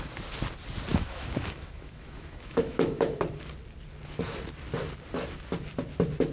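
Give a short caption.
Chalk on a blackboard.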